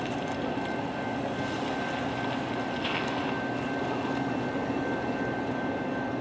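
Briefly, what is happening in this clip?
Metra bilevel commuter train standing at the platform with its power running: a steady mechanical drone with a thin high whine over it.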